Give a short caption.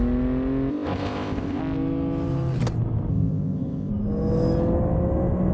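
Nissan Skyline GT-R R34 V-Spec's twin-turbo inline-six accelerating hard through the gears. The pitch climbs in each gear and drops back at each of several upshifts, with short hiss-like bursts around some of the shifts.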